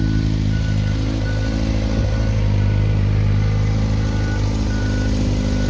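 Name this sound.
motorcycle engine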